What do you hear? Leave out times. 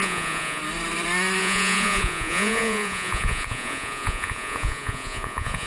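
KTM 65 two-stroke motocross engine revving hard, its pitch climbing and dropping over and over as the rider works throttle and gears around the track. Low thumps are scattered through it.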